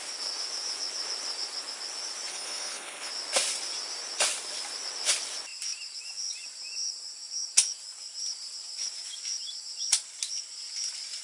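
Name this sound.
hoe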